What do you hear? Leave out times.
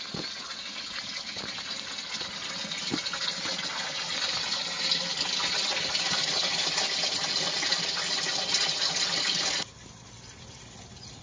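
Water running and splashing at a stone-built mountain spring, getting steadily louder, with a few light knocks along the way.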